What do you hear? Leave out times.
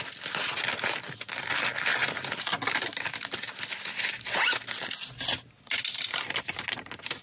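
Banknotes and plastic cash-envelope sleeves rustling and crinkling in irregular bursts as they are handled, with a few light taps from a binder.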